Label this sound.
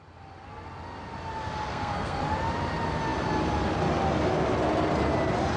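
traffic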